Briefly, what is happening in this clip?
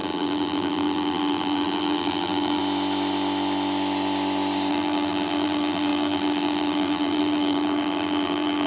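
Electric air pump humming steadily with a high whine, inflating the air beams of a Kampa inflatable awning.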